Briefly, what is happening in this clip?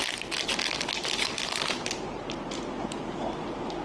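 Foil booster pack wrapper crinkling as it is torn and pulled open by hand.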